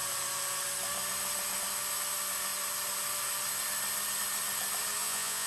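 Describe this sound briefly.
Small electric paint mixer motor running steadily at low speed, stirring catalyst into a can of 2K primer, with a steady whine over a hiss.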